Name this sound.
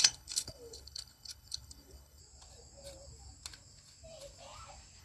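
screwdriver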